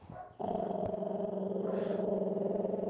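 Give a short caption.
A dog growling as a hand works at her muzzle.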